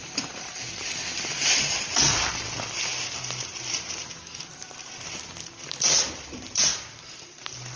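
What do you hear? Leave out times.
Footsteps crunching in snow, uneven and intermittent, with a few sharper, louder crunches.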